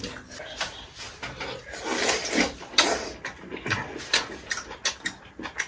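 Mouth sounds of eating braised meat: wet chewing and lip-smacking, an irregular run of short smacks and clicks.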